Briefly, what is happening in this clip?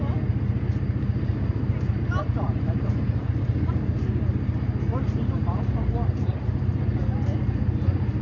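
Busy harbour ambience: a steady low rumble with faint scattered voices from the crowds along the quay.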